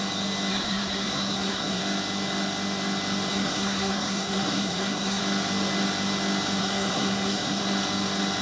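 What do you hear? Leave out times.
Ashirwad pulverizer grinding mill running steadily under load, grinding grain fed from its hopper: a constant motor hum with a dense grinding noise and a steady high whine.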